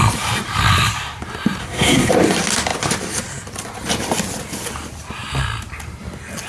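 Intermittent crinkling and rustling with a few sharp clicks, like paper or plastic being handled.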